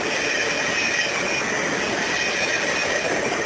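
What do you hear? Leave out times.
An Amtrak GE P42DC diesel locomotive's air horn sounds a chord in four blasts, long, long, short, long: the crossing signal.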